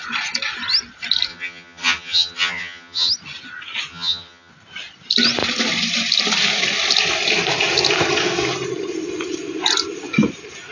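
Fresh milk being poured from a steel bucket into an aluminium milk can: a steady splashing pour that starts about halfway through and lasts about four seconds. Before it come scattered faint clicks and chirps.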